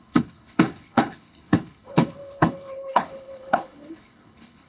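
A hand-held stone pounding beluntas leaves against a wooden plank to crush them: about nine sharp knocks, roughly two a second, that stop near the four-second mark.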